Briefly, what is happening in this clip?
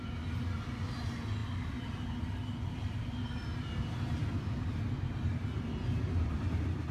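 Double-stack container train's well cars rolling past at speed, a steady rumble of wheels on rail, with short high-pitched squeals from the wheels scattered through it.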